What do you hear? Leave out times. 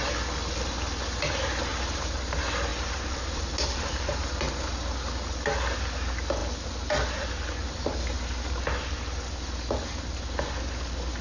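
Curry simmering in a nonstick wok, a steady sizzling hiss.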